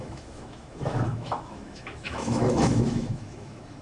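People moving about in a meeting room, with two louder scraping, shuffling noises like chairs moved on the floor: one about a second in and a longer, louder one near the three-second mark.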